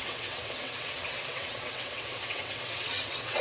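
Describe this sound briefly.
Chicken pieces sizzling as they fry in oil in a pressure cooker, before the spices are added.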